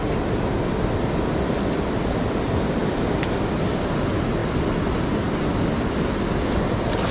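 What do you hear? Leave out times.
Steady rushing of a mountain stream.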